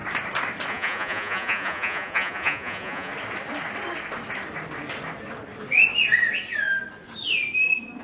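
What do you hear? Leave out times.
Silbo Gomero, the whistled language of La Gomera: a whistler sends out rapid strings of piercing whistled glides, sharply rising and falling, in short phrases with brief pauses between them.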